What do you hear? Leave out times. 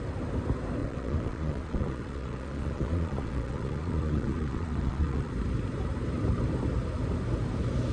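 Yamaha motorcycle riding at about 45 km/h: wind rushing over the microphone, with the engine and road noise beneath.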